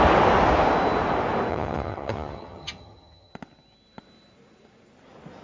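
A fireworks display dying away: a loud wash of sound fades out over about three seconds, followed by about five scattered sharp cracks from the last fireworks.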